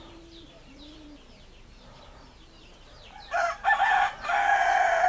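A rooster crowing loudly about three and a half seconds in: one long call of nearly two seconds with a short break near its start. Before it, faint cooing of doves and small birds chirping.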